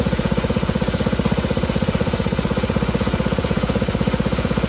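A 1968 Sears Suburban 12's Tecumseh HH120 cast-iron single-cylinder engine running steadily on its own with an even firing beat.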